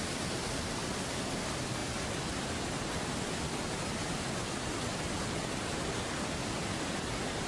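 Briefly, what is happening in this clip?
A steady, loud rushing noise with no change in level or pitch throughout.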